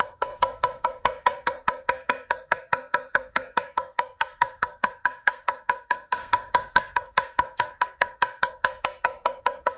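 Meat cleaver rapidly mincing raw beef mixed with chili paste on a round wooden chopping block for laab. Steady, even strokes at about five a second, each with a short metallic ring.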